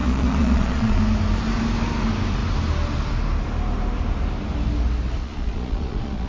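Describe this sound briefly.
Road traffic: a steady low rumble of vehicle engines.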